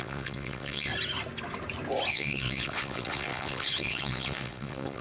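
A boat's engine running steadily, with a sharp knock about four and a half seconds in.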